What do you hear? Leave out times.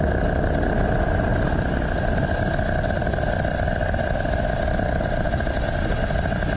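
Paramotor engine running steadily.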